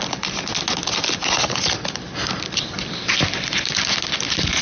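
Packaging crinkling and rustling in the hands as a pad of sticky notes is slipped back into its wrapper: an irregular run of quick crackles.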